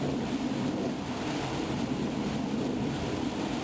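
Small waterfall pouring over rock into a pool: a steady rushing noise with a low rumble.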